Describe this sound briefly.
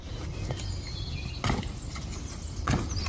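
Sneakers landing and scuffing on concrete steps: several separate sharp footfalls, irregularly spaced, over a faint outdoor background.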